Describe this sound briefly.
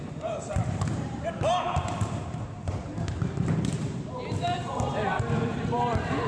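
Volleyballs being struck and bouncing on a hardwood gym floor, a scatter of sharp thuds from several drills at once, under the overlapping voices and calls of many players in a large gym.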